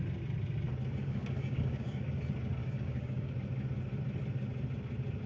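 Car engine idling steadily in stop-and-go traffic, heard from inside the closed cabin as a low, even hum.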